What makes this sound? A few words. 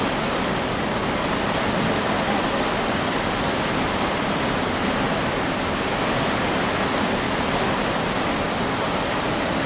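wind and sea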